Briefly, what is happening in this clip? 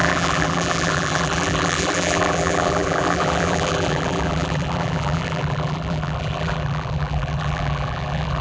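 Airbus A320's twin IAE V2500 turbofans at takeoff power through the takeoff roll and climb-out: a loud, steady jet rumble with a whine on top.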